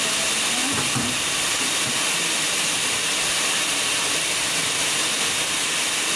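Steady hissing noise at an even level, with a faint voice about a second in.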